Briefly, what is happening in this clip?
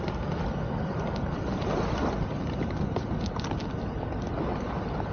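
Steady low rumble of wind buffeting the microphone, with a few faint small clicks scattered through it.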